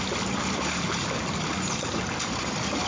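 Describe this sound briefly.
Water splashing and sloshing as a bicycle is ridden through deep lake water with a Labrador swimming alongside, in irregular splashes throughout.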